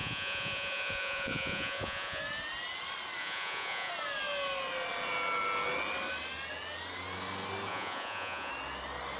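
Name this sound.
power tool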